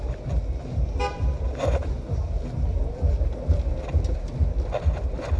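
Suzuki SV650's V-twin engine rumbling low and uneven while riding slowly through traffic. About half a second in, a vehicle horn gives one short toot.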